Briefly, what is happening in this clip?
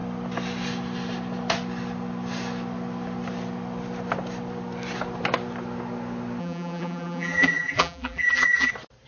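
Microwave oven running with a steady hum.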